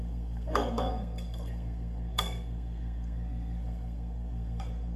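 Metal cookie-dough scoop clinking against a glass mixing bowl: two sharp clinks with a short ring, about half a second in and about two seconds in, then a fainter tap near the end, over a steady low hum.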